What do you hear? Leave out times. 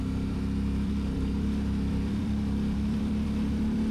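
Engine of a 2024 Can-Am Outlander 850 XMR ATV, a V-twin, running under way on a trail.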